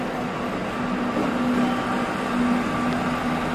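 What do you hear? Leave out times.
Train running noise: a steady rumble with a low hum that swells and fades.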